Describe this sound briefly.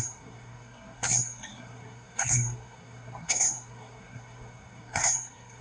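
Computer mouse clicking.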